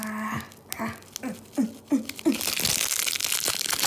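Plastic packet of dried vegetables crinkling and rustling as it is worked to empty it, loudest and most continuous in the second half. A short hummed voice sounds at the start.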